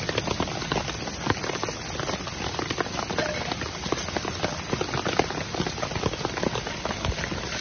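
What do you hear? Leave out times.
Vegetables sizzling in a frying pan over a wood campfire, with the fire crackling and a steady patter of rain.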